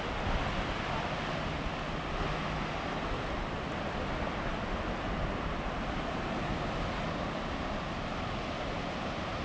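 Small waves breaking and washing up a sandy beach, a steady rushing wash, with wind rumbling on the microphone.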